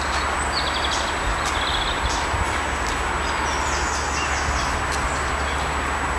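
Outdoor ambience: a steady low rumble and hiss, with small birds chirping and giving short trills several times.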